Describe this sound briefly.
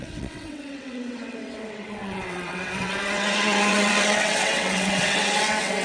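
F100 racing karts' 100cc two-stroke engines going round the circuit, revs falling and rising as they brake and accelerate through the corners.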